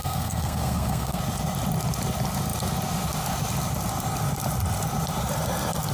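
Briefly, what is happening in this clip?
Wood campfire crackling faintly, with scattered sharp pops over a steady low background.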